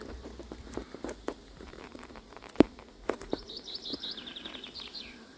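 A small bird singing a quick run of high chirps in the background, from about three and a half to five seconds in, over scattered faint clicks and knocks, the loudest a sharp click about three seconds in.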